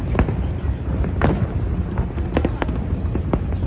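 Aerial fireworks shells bursting in quick succession: a continuous run of bangs and crackle over a steady low rumble, with louder bursts about half a second, a second and a half, two and a half and three and a half seconds in.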